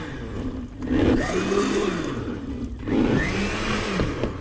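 Countertop blender blending a thick persimmon and guava fruit juice. It runs in three short bursts, its motor spinning up and winding down each time.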